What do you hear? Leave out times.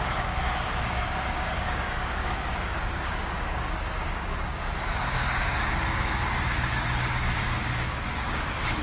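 Heavy dump truck diesel engines running, a steady low rumble that swells louder several times.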